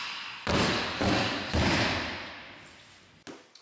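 Three heavy punches landing on leather focus mitts about half a second apart: a three-punch combination. A short rushing sound comes just before the first hit, and each hit rings out in a long echoing fade.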